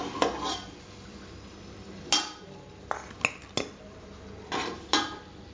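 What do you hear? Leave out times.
Steel ladle clinking and scraping against the side of a metal pot as fried potatoes are scooped out of the oil: about a dozen short, sharp clinks at irregular intervals.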